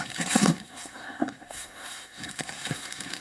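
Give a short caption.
Rustling and scraping from a handheld phone being moved against surfaces.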